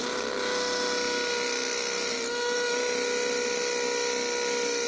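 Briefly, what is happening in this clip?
Makita XPH14 18V brushless hammer drill in hammer mode on speed 2, boring into fully cured concrete with a multi-purpose bit.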